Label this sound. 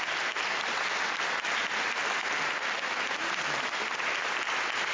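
applause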